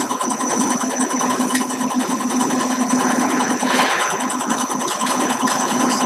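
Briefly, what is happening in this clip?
Common rail injector test bench running steadily: its motor-driven high-pressure pump holds the rail at 160 MPa while a Bosch common rail injector fires, giving a steady hum with a fine, rapid ticking over it.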